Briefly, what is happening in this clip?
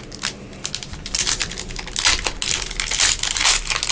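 Foil wrapper of a 2020-21 Panini Recon basketball card pack crinkling as it is torn open.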